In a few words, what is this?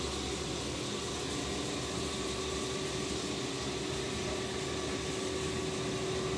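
electric motor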